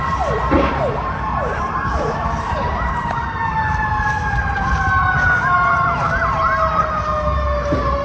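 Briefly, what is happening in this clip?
Fire apparatus sirens sounding. A steady wailing tone runs throughout.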